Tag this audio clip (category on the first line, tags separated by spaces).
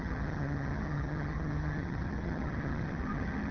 Soundscapes > Nature
artistic-intervention nature Dendrophone field-recording raspberry-pi soundscape weather-data data-to-sound modified-soundscape alice-holt-forest phenological-recording natural-soundscape sound-installation